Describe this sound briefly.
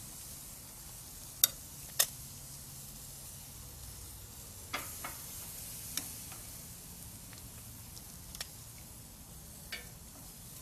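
Marinated beef short ribs sizzling as they are laid one by one onto a hot gas grill's grate.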